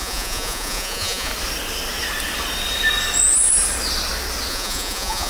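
Forest ambience: steady background noise with faint scattered bird calls. The loudest sound is a short high-pitched bird call about three and a half seconds in.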